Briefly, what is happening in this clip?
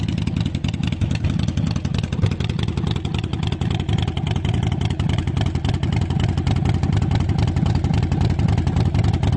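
Harley-Davidson Forty Eight's air-cooled 1200 cc V-twin idling steadily through Vance & Hines Short Shots exhaust.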